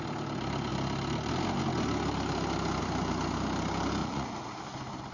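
Mahindra 575 DI tractor's diesel engine running as it pulls through flooded paddy mud on cage wheels. It grows louder about one and a half seconds in and drops away about four seconds in.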